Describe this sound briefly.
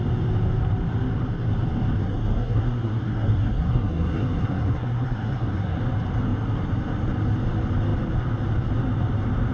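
Motorcycle engine running while riding, heard from an onboard camera, with heavy wind rush; the engine note glides slowly up and down as the revs change.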